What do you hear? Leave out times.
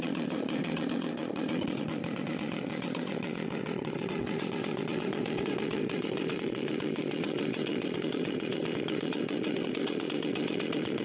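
Husqvarna 288XP 88 cc two-stroke chainsaw idling steadily while it lies on the ground, not cutting.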